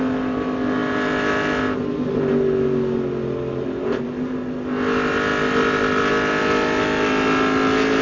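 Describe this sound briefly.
Aston Martin Vantage GT4's V8 engine heard inside the race car's cabin at full throttle at high speed, its note climbing slowly as the car pulls in a high gear.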